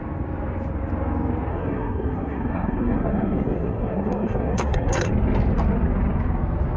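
Steady low rumble of outdoor urban background noise, with a few sharp clicks about four and a half seconds in.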